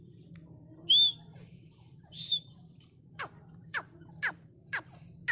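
Female grey francolin (teetar) calling: two loud shrill notes, then a run of quick, sharply falling whistled notes about two a second.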